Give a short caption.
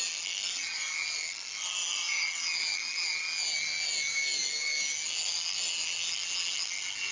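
Handheld electric drill spinning a sanding disc on a yellow backing pad against a wet plastic headlight lens.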